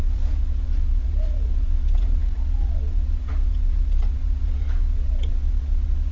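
Steady low electrical hum from the recording setup, with about five faint, sharp computer-mouse clicks spread through it.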